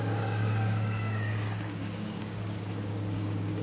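Water spraying from the rose of a long-spouted 5-litre Haws watering can onto bonsai foliage and soil, a steady fine spray, over a steady low hum.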